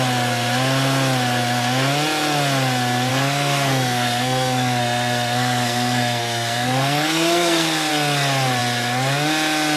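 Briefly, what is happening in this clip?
Stihl chainsaw mounted in a chainsaw mill's carriage, cutting lengthwise through a log; the engine runs loud and steady.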